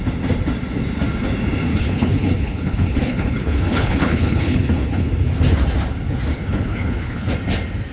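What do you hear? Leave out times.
Freight wagons loaded with timber logs rolling slowly past, with a steady low rumble and the clickety-clack of wheels over rail joints.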